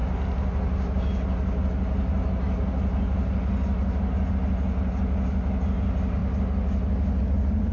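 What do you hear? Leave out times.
Off-road vehicle engine running steadily at low revs during a rock crawl.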